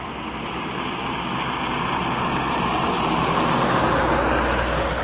Soundscapes > Urban
voice 8 14-11-2025 car
Car, vehicle